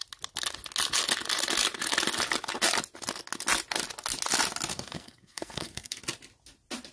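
Plastic wrapper of a basketball trading-card fat pack being torn open and crinkled, a dense crackle over the first five seconds, then a few softer rustles as the cards are pulled out.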